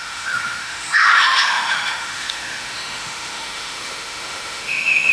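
Wild turkey tom gobbling once, a loud rattling call about a second in. Near the end there is a brief high steady note.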